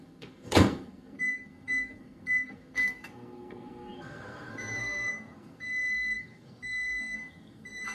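Over-the-range microwave oven: the door shuts with a knock, four short keypad beeps follow as the cooking time is entered, and the oven starts with a steady hum. Near the end come four longer beeps, the signal that the cooking cycle has finished.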